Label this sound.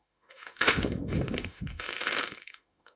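plastic packet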